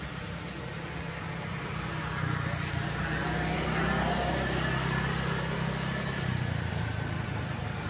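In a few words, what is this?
vehicle engine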